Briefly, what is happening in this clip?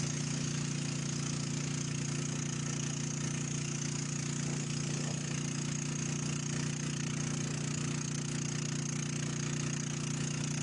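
Motorboat engine running steadily at an even pitch while the boat is under way.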